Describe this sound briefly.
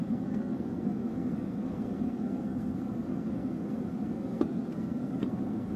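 Excavator's diesel engine idling steadily, heard from inside the cab.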